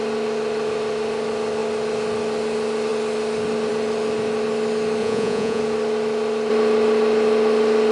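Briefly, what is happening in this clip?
Kärcher K1700 Cube electric pressure washer running with a steady, unchanging hum while its jet sprays water onto a car in a pre-rinse.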